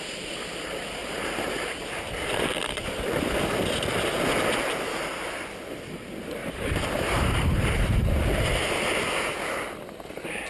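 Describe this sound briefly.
Skis scraping and hissing over rough, crusted snow in repeated swells.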